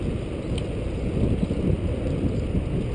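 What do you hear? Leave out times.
Bicycle riding along an asphalt path: a steady low rumble of tyre and wind noise on the handlebar camera's microphone, swelling and easing with the gusts.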